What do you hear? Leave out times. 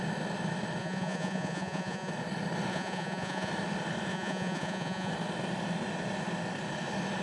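Butane canister gas torch burning steadily with an even hiss, its flame held on a refrigerator filter-drier joint to braze a leak.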